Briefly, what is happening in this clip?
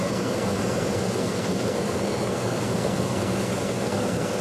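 Dometic Brisk Air II 15,000 BTU rooftop air conditioner running: a steady, loud rush of blown air over a low, even hum.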